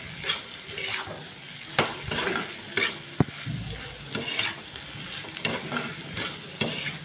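Fish belly pieces with capsicum and onion stir-frying in a kadai: a steady sizzle under repeated scraping strokes of the spatula against the pan, with one sharp clack about halfway through.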